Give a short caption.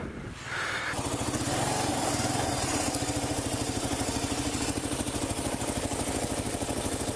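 Kawasaki KLR650's single-cylinder engine idling steadily with an even, rapid pulse.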